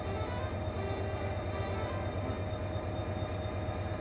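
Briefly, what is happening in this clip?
A stationary train idling, a steady low hum with a constant high whine over it.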